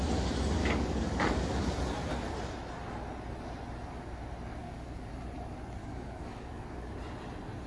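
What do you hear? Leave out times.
Steady low machinery rumble aboard the car ferry Queen of Oak Bay.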